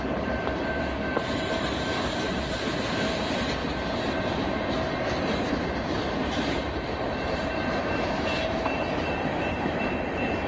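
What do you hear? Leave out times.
Freight train cars rolling past: a steady rumble and clatter of steel wheels on rail.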